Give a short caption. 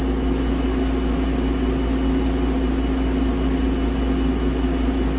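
Steady machine hum with a constant tone and a low rumble under it, unchanged throughout.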